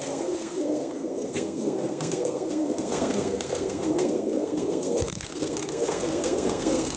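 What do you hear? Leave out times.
A large flock of domestic pigeons cooing together in a dense, unbroken chorus.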